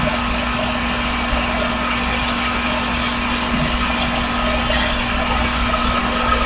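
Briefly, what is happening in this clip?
Steady low hum and faint hiss of room tone through a webcam microphone, with no distinct event.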